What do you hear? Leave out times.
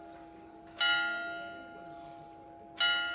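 Clock-tower bell striking noon.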